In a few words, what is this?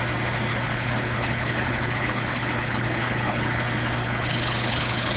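lathe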